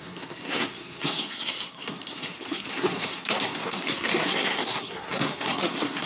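Pedal go-kart rolling over asphalt: its wheels rumble and the frame rattles with many small irregular clicks as it is pedalled.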